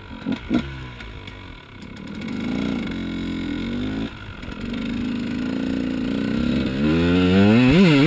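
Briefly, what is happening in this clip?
2013 KTM 150 XC two-stroke single-cylinder dirt bike engine.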